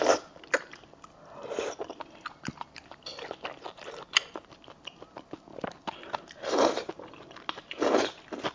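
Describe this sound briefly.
Close-miked eating sounds: a person biting and chewing wide noodles and other pieces from a spicy red stew, in irregular bursts of wet, crunchy mouth noise.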